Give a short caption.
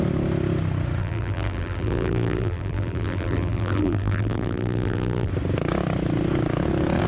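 Racing quad (ATV) engine heard from on board, running hard with the revs rising and falling continuously through the trail's turns, over the rattle of the machine on the rough dirt; another quad runs close ahead.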